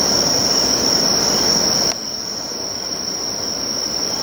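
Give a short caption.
Evening chorus of insects: a continuous high-pitched trill held at one pitch over a steady background rush.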